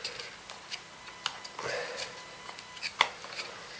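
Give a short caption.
Scattered clicks, taps and short scrapes of hard plastic and metal as a Kirby vacuum motor's fan is gripped and turned by hand to work it off the shaft.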